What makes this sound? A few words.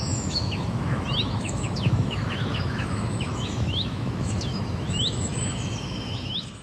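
birds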